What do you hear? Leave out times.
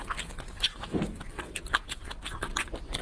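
Close-up eating sounds as soft braised beef bone marrow is eaten: a rapid run of wet mouth clicks and smacks with small sucking noises.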